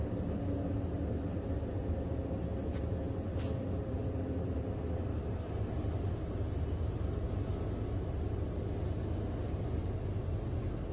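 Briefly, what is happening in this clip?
International semi tractor's MaxxForce 13 diesel engine running steadily, heard from inside the cab as the truck creeps around at low speed.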